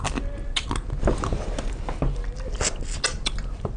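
Eating sounds from people eating a seafood boil of crab and shrimp by hand: a quick run of wet mouth smacks and chewing clicks, with crab meat being picked from the shell.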